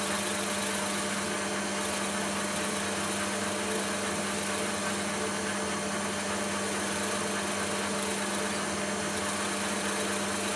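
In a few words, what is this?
lathe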